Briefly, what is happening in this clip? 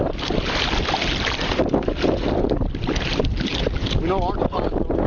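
Wind buffeting the microphone while a kayak is paddled, with the paddle blades repeatedly dipping and splashing in choppy water.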